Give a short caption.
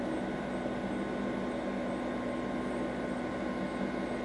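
IBM PC RT 6150 running with a steady fan hum and whine.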